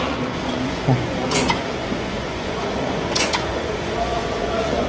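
Laser welding machine running with a steady hum, with a few sharp clicks about one and a half and three and a half seconds in.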